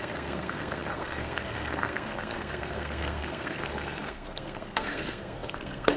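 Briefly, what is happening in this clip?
Tamarind gravy bubbling and sizzling steadily as it simmers in a pan.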